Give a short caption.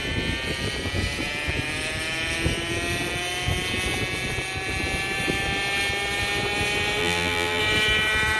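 Gas-engined tandem-rotor unmanned helicopter with twin three-bladed rotor heads spooling up.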